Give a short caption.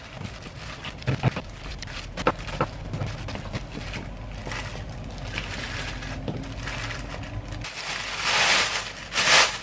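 Kitchen handling sounds: knocks and the rustling of a plastic bag.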